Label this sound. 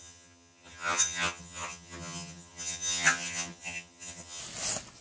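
dog eating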